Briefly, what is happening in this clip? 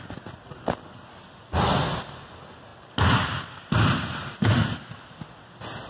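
Irregular runs of hollow thuds echoing around a gymnasium's hard floor, with short high squeaks between some of them.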